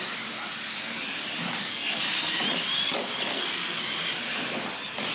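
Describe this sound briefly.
R/C monster trucks racing.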